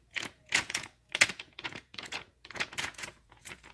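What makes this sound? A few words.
computer keyboard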